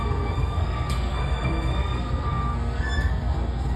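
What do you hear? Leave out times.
Interior running sound of a JR West 207 series 2000-subseries EMU: the Mitsubishi IGBT VVVF inverter and traction motors whine in thin steady tones over a continuous rumble of wheels on rail as the train slows into a station.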